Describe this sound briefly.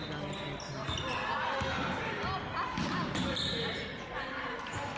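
Basketball bouncing on a hardwood gym floor during a game, with players and spectators shouting and calling out in a large echoing gym. A couple of short high squeaks cut through.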